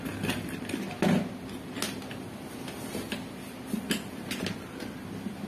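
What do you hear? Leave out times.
Scattered small clicks, taps and scrapes of hands working wires, a screwdriver and brass screw terminals in a plastic extension board, with four louder knocks spread through.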